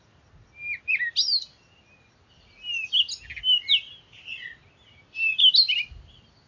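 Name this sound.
songbird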